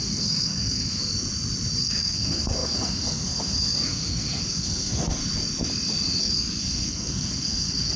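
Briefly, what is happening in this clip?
Steady evening chorus of crickets, an unbroken high trill, over a low rumble. A handful of short, sharp thumps stand out, the soccer ball being kicked.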